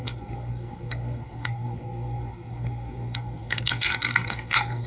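Small plastic clicks from a long-nosed utility lighter being used to light a candle: faint scattered ticks, then a short cluster of sharper clicks about four seconds in, over a low steady hum.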